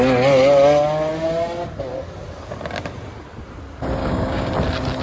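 Lamborghini Aventador S V12 with a Balboni aftermarket exhaust accelerating hard past: a quick upshift drops the revs right at the start, then the pitch climbs again with a wavering note and fades as the car pulls away. About three and a half seconds in, the sound cuts to a steady low drone with wind noise.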